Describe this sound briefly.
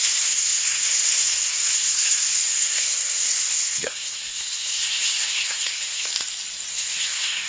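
T-bone steaks sizzling steadily on a hot ridged grill pan.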